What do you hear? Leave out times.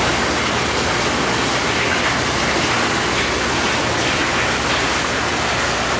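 Steady hiss of running water that stays at an even level throughout.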